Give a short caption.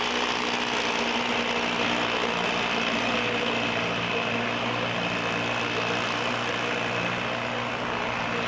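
1952 Mercury KE-4 two-cylinder two-stroke outboard motor running at speed, pushing a small hydroplane across the water with a steady, buzzing note.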